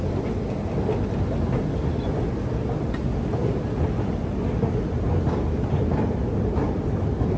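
Steady low rumble of an underground railway station heard while riding a moving escalator, with a few faint scattered clicks.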